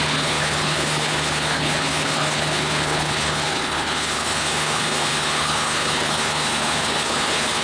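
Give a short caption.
Wood-Mizer LT40 Wide hydraulic portable sawmill's engine running steadily.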